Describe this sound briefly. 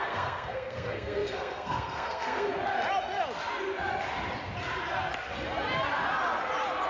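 Basketball game noise in a gym: a ball bouncing on the hardwood with players' and spectators' voices.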